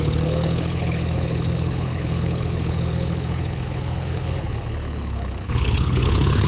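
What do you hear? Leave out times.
Diesel engines of two farm tractors, a John Deere and a Mahindra, running steadily under load as one tows the other through deep paddy-field mud.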